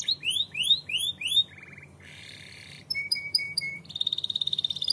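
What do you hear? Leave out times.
Domestic canary singing.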